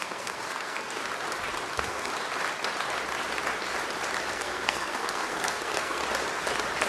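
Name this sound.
applause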